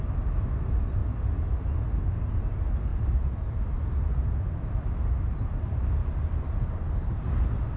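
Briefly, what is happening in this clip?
Outdoor city ambience: a steady low rumble with a broad hiss.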